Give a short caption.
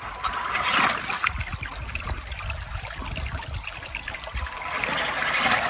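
Shallow creek water trickling and splashing around a radio-controlled rock-crawler truck as it drives through the stream and over rocks.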